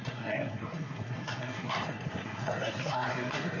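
Horse's hooves knocking on hard ground as it shifts and steps, a few separate strikes at uneven intervals, with people talking in the background.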